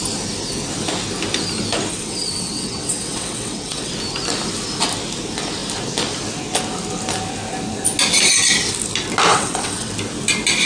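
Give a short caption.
A methi paratha frying in oil on a tawa (flat griddle), giving a light steady sizzle as it is roasted crisp. A metal spatula scrapes and presses on the griddle.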